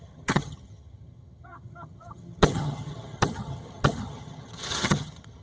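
1.3G display firework shells bursting overhead: five sharp bangs spread over about six seconds, the last preceded by a brief hiss.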